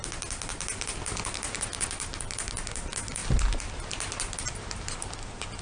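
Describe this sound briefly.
A mascara tube handled close to the microphone.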